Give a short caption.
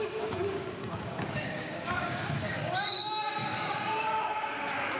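Basketball game sounds in a large gym: a ball bouncing on the hardwood floor and players' voices calling out, echoing in the hall.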